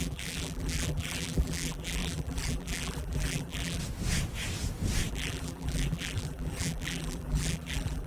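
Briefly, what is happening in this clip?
A hand massaging the nape of the neck in diagonal strokes.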